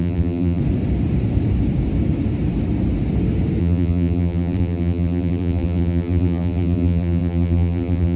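Steady low rumble inside a jet airliner's cabin during the descent to land: engine and airflow noise heard from a window seat.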